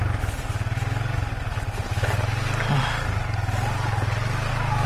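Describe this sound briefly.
Yamaha Vixion's single-cylinder four-stroke engine running as the motorcycle is ridden.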